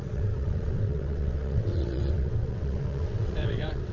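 Engine and road rumble of a songthaew pickup truck, heard from its open rear passenger bed as it drives along, with a brief hiss and a short low tone about halfway through.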